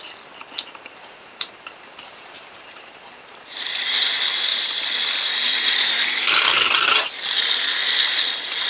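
Small battery-powered DC motor switched on about three and a half seconds in, running with a steady high whine for about six seconds as it turns the axle through a rubber-band pulley drive, then switched off. A brief louder rattle comes in the middle of the run, and a few faint clicks of handling come before it.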